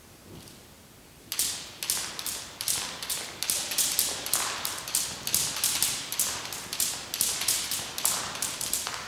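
Two jump ropes turned in a Chinese wheel, slapping the floor in a quick, even rhythm of about two to three slaps a second, starting about one and a half seconds in.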